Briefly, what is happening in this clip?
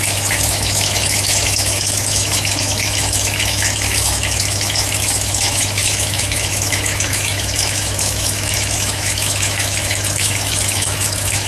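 Small tabletop fountain's stream of water trickling and splashing steadily into a pebble-filled basin, faint, over a steady low hum.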